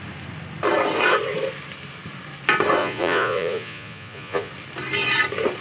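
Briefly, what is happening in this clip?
Sliced onions and green chillies frying in oil in an aluminium pot, a steady sizzle.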